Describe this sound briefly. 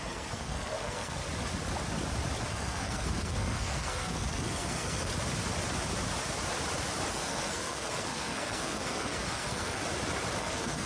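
Muddy water rushing and churning through a breach in a beaver dam as the dammed channel drains.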